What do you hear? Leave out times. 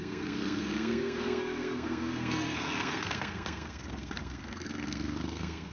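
A motor vehicle's engine running close by.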